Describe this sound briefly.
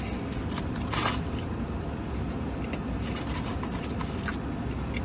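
A man chewing a sandwich, with a few short clicks and rustles from handling the sandwich and its cardboard box, over a steady low hum inside a vehicle cab.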